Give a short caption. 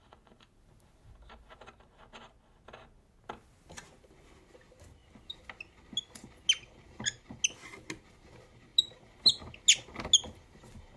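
Portable wind-up gramophone being handled.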